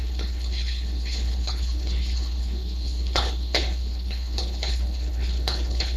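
Scrambled egg and diced carrots stir-frying in a wok, with a steady sizzle and a metal spatula scraping and clicking irregularly against the pan, sharpest about three seconds in. A constant low hum runs underneath.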